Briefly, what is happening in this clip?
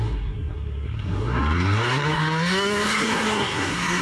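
Subaru Legacy GT's turbocharged flat-four revving hard as the car drifts in circles on snow, with the revs rising and falling several times.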